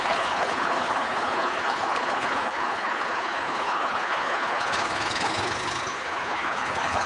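Northern Ireland Railways 450 Class 'Castle' diesel-electric multiple unit, a 'Thumper', pulling away under power, its diesel engine running hard with a steady, dense rumble. About four and a half seconds in, a high whine starts and climbs slowly in pitch as the train draws away.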